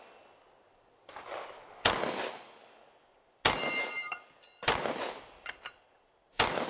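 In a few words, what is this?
pistol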